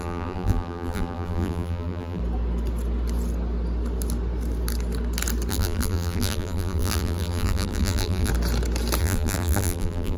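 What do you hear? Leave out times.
Foil wrapper of a trading card pack crinkling and tearing as the pack is opened and the cards handled.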